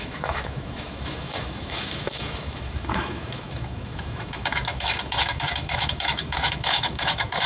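Light clicks and rattles of a hose plug and brass quick-connect fitting being handled at the machine's pressure switch: a few scattered clicks at first, then a quick, busy run of clicking over the last three seconds or so.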